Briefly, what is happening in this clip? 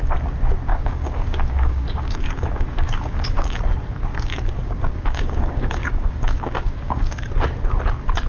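Close-miked eating: chewing and biting into curried chicken, eggs and rice. Curry-soaked rice is squished by hand, under a dense, uneven run of wet mouth clicks and smacks.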